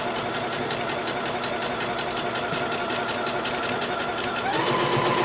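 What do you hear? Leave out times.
Singer Confidence computerized sewing machine stitching steadily.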